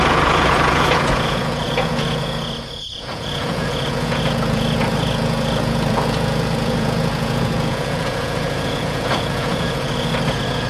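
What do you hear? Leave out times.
Heavy-machinery engine idling steadily.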